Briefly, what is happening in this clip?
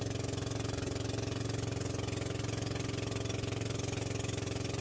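Boat engine running steadily at constant speed, with a low, even drone.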